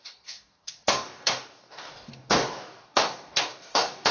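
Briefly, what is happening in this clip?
Springfield XD(M) 5.25 9mm pistol firing a string of about a dozen shots.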